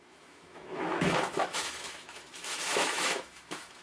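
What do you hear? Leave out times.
Irregular bursts of rustling and crunching close to the microphone, coming in clusters with sharp crackly peaks.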